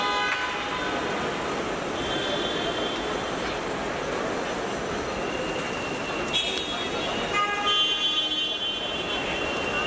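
Road traffic noise with car horns honking several times: a short honk at the start, another about seven seconds in, and a longer one near the end, over background voices.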